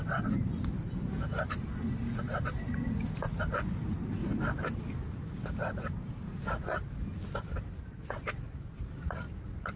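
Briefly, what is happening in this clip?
Knife chopping pork into small cubes on a round wooden chopping block.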